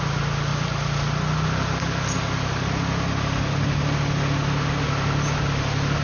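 Steady low engine hum, with two brief high-pitched chirps about three seconds apart.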